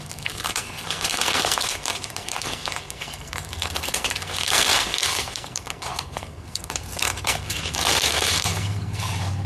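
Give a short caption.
Small plastic bags of diamond-painting drills crinkling in irregular bursts as a strip of them is handled and cut apart with scissors, with faint scissor snips among the rustling.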